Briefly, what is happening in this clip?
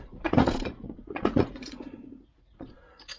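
Socket ratchet clicking in irregular runs of quick clicks as it runs down the cylinder head nuts, with metal clinks of the socket and tools between.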